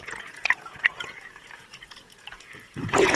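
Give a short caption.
Scuba diver breathing through a regulator underwater.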